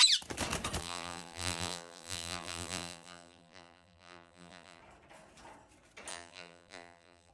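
Untamed ring-necked parakeet gives one sharp screech falling in pitch, then a loud scuffle of flapping and rustling for about three seconds as it resists being handled, fading to lighter rustles and clicks.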